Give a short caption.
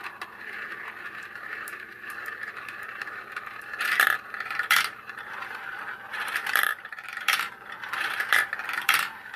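Glass marbles rolling and clattering through a plastic marble run: sharp clicks and rattles as they drop through tubes and hit track pieces.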